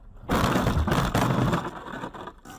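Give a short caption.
A crash heard from inside a car.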